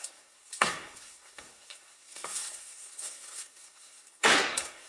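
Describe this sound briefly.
Pneumatic fastening gun driving fasteners through asphalt roof shingles into plywood sheathing: sharp shots in quick runs of two to four, with pauses between runs.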